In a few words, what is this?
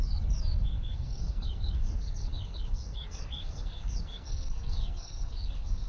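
bird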